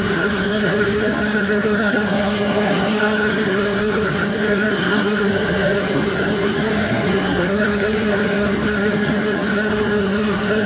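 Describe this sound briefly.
Engine of a New Holland front-deck riding mower running at a steady speed while mowing grass, one unchanging drone.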